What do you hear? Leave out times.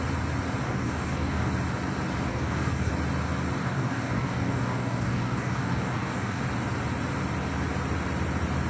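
Steady hum of a ship's running diesel generators and engine-room machinery: several low held tones under an even hiss.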